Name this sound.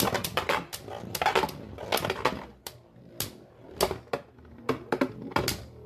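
spinning top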